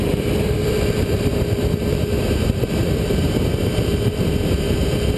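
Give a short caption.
Motorcycle cruising at steady highway speed, its engine holding a nearly constant note under a heavy rush of wind on the bike-mounted microphone.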